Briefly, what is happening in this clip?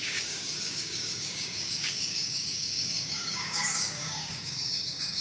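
Garden ambience.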